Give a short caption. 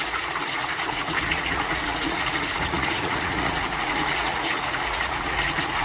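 Small garden-pond fountain jet splashing steadily back into the pond, a continuous trickling splash.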